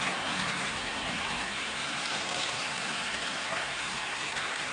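N-scale model trains running around the track: a steady, even whir and rattle of their small motors and wheels.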